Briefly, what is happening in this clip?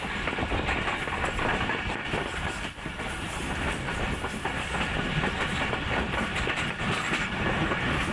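A Pakistan Railways passenger coach running at speed, heard from its side: a steady rumble of steel wheels on the rails, with a constant clickety-clack from the rail joints and the coach rattling.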